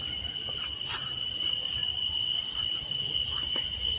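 Steady night chorus of insects such as crickets, a continuous high-pitched trilling, with a few faint clicks.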